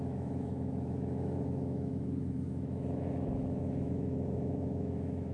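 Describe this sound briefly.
A loud, deep, steady horn tone with many overtones, held without a break.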